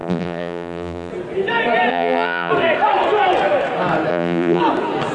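A voice talking over a faint crowd background, with a soft knock about half a second in; the talking starts about one and a half seconds in.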